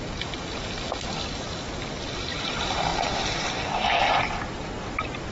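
Underwater sound through a submerged camera: a faint steady hiss with a few scattered single clicks, and a brief swirl of water about three and a half seconds in as a hand lets a barracuda go and it swims off.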